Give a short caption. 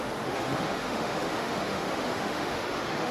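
River rapids rushing: a steady wash of white water.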